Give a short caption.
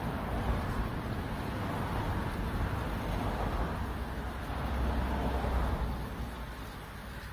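Road traffic passing.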